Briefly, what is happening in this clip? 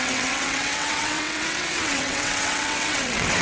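Yamaha R1 sport bike's inline-four accelerating hard through the gears, heard from the rider's seat.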